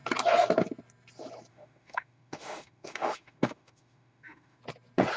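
Sealed hobby card boxes being handled on a table: irregular scraping and rustling with a few sharp knocks, the loudest cluster near the end.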